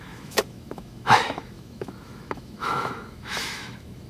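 A man's short breathy sighs and exhales, with a few faint clicks between them.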